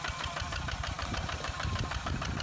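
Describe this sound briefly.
Kubota ZT 155 DI walking tractor's single-cylinder diesel running steadily under load, a rapid even knocking beat, as it pulls a disc plough through the soil.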